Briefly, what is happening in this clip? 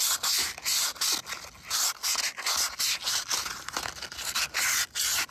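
Hand sanding with a strip of sandpaper inside the metal bore of a VW TDI ALH vacuum pump housing, to smooth out scratches in the bore.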